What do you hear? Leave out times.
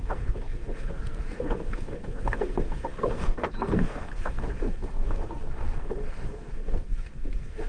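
Wind buffeting the microphone and small waves slapping against the bass boat's hull, with scattered short knocks and taps.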